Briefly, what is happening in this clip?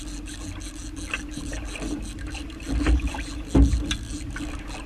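Steady hum of a boat motor running at idle, with loud knocks and bumps against the aluminium hull.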